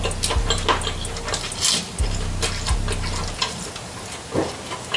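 Close-up mouth sounds of eating grilled chicken inasal leg: wet chewing and lip smacks, as a string of irregular sharp clicks.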